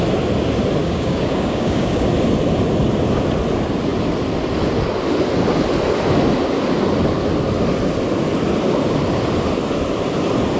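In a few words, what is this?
ocean surf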